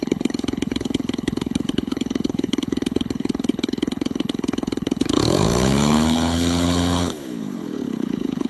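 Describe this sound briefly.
Engine of a large radio-control model airplane idling steadily.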